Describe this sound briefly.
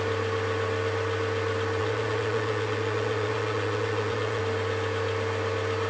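Milling machine running steadily while cutting gear teeth with a 32 DP gear cutter.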